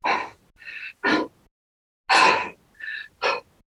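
Heavy breathing of a man doing press-ups: six short, hard breaths in and out, the loudest about halfway through.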